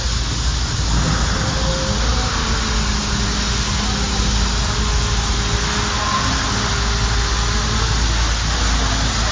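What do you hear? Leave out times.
Outdoor ambience.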